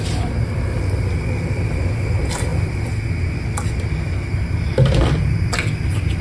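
Steady low rumble of a gas stove burner heating a pan of milk tea towards the boil, with a few light clicks and knocks.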